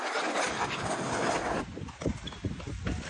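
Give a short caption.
Skateboard wheels rolling on concrete with scattered clicks.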